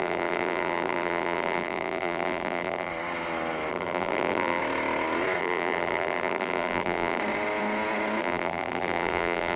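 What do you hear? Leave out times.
1978 Yamaha YZ80's single-cylinder two-stroke engine, heard from the rider's seat, revving up and down as the dirt bike is ridden through the gears.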